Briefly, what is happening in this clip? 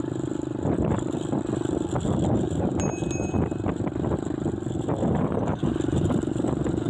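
Motorcycle running steadily along a road, its engine hum mixed with road noise and wind rumbling on the microphone.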